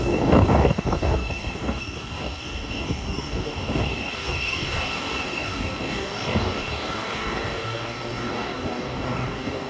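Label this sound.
train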